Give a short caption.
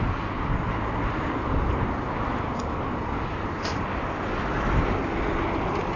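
Steady rumble of vehicle noise.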